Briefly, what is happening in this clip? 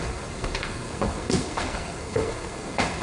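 Footsteps climbing bare wooden stair treads: a series of short, sharp knocks at an uneven pace.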